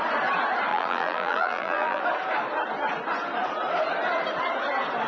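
An audience laughing, many voices together at an even level.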